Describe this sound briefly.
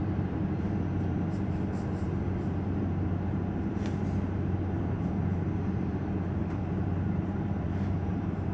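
A steady low droning hum runs throughout, with faint scratches of a graphite pencil on sketchbook paper now and then.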